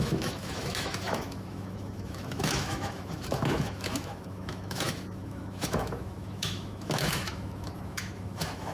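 Scissors snipping through the fabric filter sock and corrugated plastic drainage pipe, in a dozen or so sharp, irregular snips.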